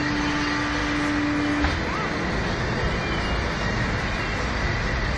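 Steady machine hum from the slingshot ride's equipment, which cuts off with a click a little over one and a half seconds in, over a constant low outdoor rumble.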